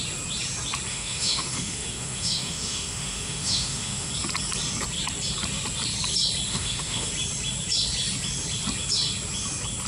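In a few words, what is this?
birds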